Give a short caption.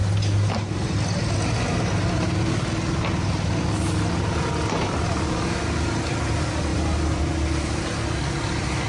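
Road traffic going past.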